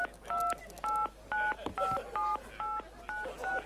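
Touch-tone telephone dialing: a run of about ten short two-tone keypad beeps, roughly two to three a second, as a number is dialed.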